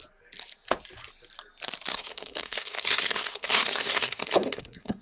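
Trading-card pack wrapper being torn open and crinkled by hand: sharp crackles, then a longer dense rustle of the wrapper through the middle.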